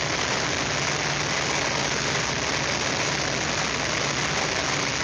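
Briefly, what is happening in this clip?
Steady, loud drone of a North American T-28C Trojan's nine-cylinder Wright R-1820 radial engine and propeller, heard from inside the cockpit in flight on a landing approach.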